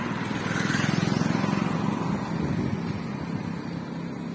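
Highway traffic noise, with a passing motor vehicle swelling louder about a second in and fading.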